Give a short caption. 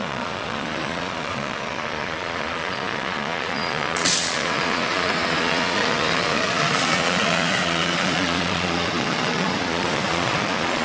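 Volvo fire engines responding on blue lights, their sirens wailing and their diesel engines growing louder as they approach.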